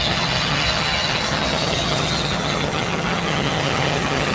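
Twin-engine Boeing 777 airliner's jet engines at takeoff power during the takeoff run and rotation: a steady, loud rush of engine noise with a high whine that slowly falls in pitch as the aircraft passes.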